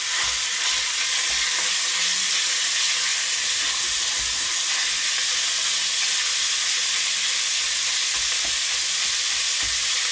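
Ground meat sizzling steadily as it browns in hot oil in a stainless steel pot, stirred with a wooden spatula. A few soft knocks of the spatula against the pot come through the sizzle.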